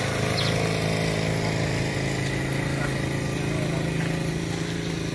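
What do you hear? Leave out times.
An engine running steadily with an even, unchanging low hum.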